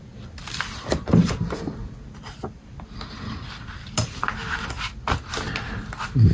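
Paper rustling and crinkling as a glued paper pocket is handled and pressed down onto a journal page by hand, with a couple of soft thumps, the loudest about a second in and another near the end.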